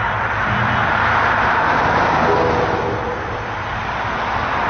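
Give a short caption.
Road traffic passing close by: cars and a pickup going by one after another, each pass-by a rush of tyre and engine noise that swells and fades, about four in all.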